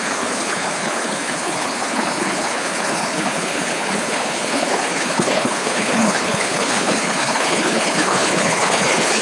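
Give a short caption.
Shallow rocky stream rushing and splashing over stones close by.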